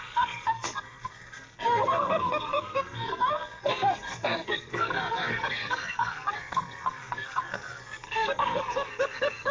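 Plush laughing monkey toy playing its recorded laugh: quick, evenly paced chains of high 'ha-ha-ha' syllables, breaking off briefly about one and a half seconds in and again near the end before starting up once more.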